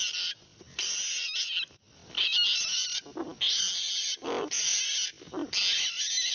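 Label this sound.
flying fox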